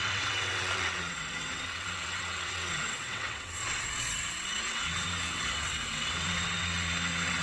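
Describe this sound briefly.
A motor running continuously.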